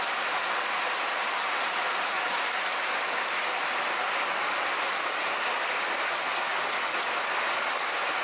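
Heavy sudden downpour: a steady, dense hiss of rain pouring onto a wet concrete patio.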